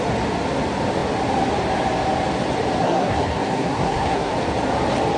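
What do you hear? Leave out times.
Steady background noise of a mall food court.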